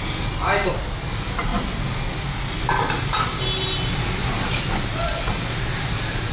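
Vegetables frying in oil in a metal pan, a steady sizzle, while a metal slotted spatula stirs and scrapes through them. Two sharp clinks of the spatula against the pan come about two and a half seconds in.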